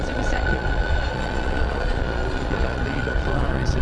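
Ducati V21L electric racing motorcycles at speed, their motors giving one high, steady whine over a rush of tyre and wind noise.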